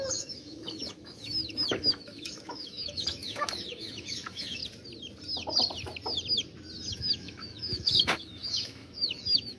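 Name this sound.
chicks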